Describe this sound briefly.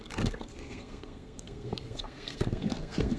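Motorcycle tyres crunching over a loose gravel road.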